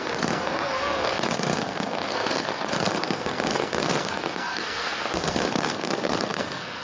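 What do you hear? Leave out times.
A fireworks display at full intensity.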